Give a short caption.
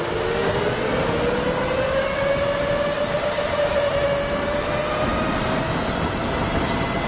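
Go-kart motor running under the driver while lapping, its pitch rising and falling with speed and dropping sharply several times as the kart slows for corners.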